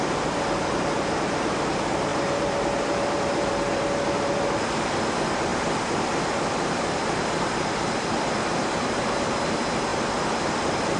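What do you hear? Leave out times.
Steady, loud din of a ship's engine room: large marine diesel engines running, a dense even roar with a thin steady whine riding over it.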